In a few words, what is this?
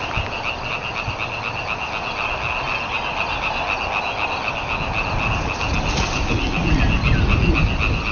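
frogs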